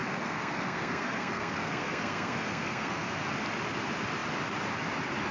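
Steady rushing of a fast river running over its stony bed, an even hiss with no breaks.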